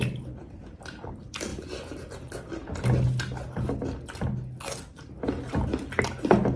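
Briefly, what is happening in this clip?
Close-up chewing and mouth sounds of people eating rice and pork with their hands: irregular smacks and small clicks, with fingers working food on steel plates.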